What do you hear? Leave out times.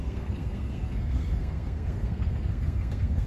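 Houseboat's engine running with a steady low rumble as the boat moves along.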